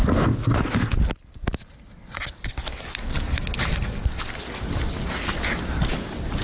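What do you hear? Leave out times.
Footsteps walking at a steady pace on a stony dirt path, over a low rumble.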